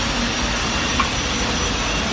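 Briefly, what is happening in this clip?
Steady machine hum and hiss of a running laser cutting machine.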